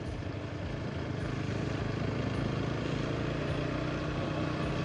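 Motorcycle engine running steadily at low road speed, with a steady rush of wind and tyre noise on the wet road.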